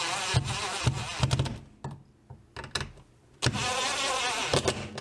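Red cordless driver whirring as it runs in the screws of an old-work electrical box, drawing the box's flaps up tight against the back of the drywall. It runs in two bursts: about a second and a half at the start, then again for about a second near the end, its whine wavering in pitch.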